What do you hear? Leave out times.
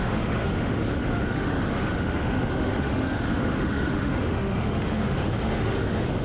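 1982 Yamaha XS400 Maxim's parallel-twin engine running while the bike is under way, with wind rushing over the microphone. The engine's pitch rises and falls a few times as the revs change.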